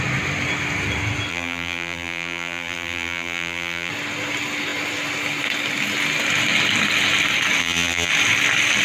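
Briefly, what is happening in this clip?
Sweet corn with ginger-garlic paste and salt sizzling in hot oil in a pan while being stirred.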